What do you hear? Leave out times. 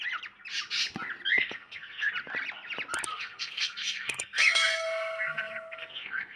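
Cockatiels calling: many overlapping squawks and chirps, the flock chatter used to stimulate cockatiels to breed.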